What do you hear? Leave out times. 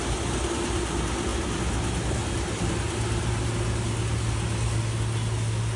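Claas Mega 360 combine harvester running while cutting wheat.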